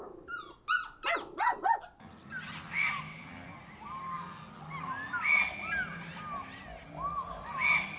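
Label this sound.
sheep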